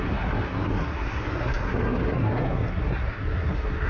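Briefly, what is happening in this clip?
Wind buffeting the microphone of a camera on an electric scooter riding at speed, a steady rough rush heaviest in the lows.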